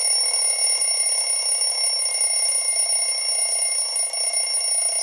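A clock's alarm bell ringing continuously with a steady high jangle, cutting off suddenly about five seconds in.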